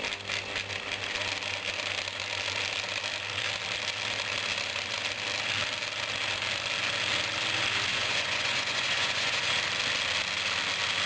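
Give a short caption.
Homemade belt-driven generator rig spinning up: a rattling mechanical run with a whine that rises slowly in pitch and grows louder as the machine gathers speed and its output comes up.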